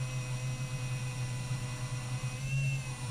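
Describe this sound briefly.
Cordless drill running, boring a hole through a white PVC pipe fitting.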